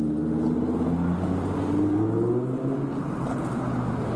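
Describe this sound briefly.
Volvo tri-axle double-decker bus accelerating away.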